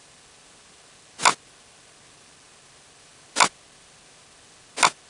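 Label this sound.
mouse click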